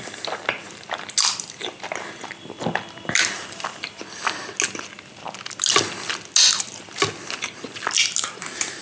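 A person chewing and biting white sauce chicken pasta close to the microphone: irregular mouth clicks and chewing noises, with a few louder ones about five and a half to six and a half seconds in.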